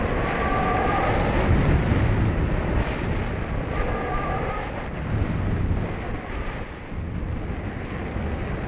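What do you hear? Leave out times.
Airflow rushing and buffeting over the microphone of a camera carried on a model aircraft in flight, a loud, even rumble and hiss.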